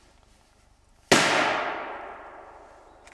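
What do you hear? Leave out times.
A single gunshot fired to test a dog's reaction to gunfire.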